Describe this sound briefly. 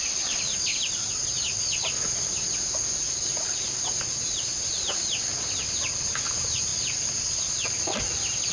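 Poultry calling.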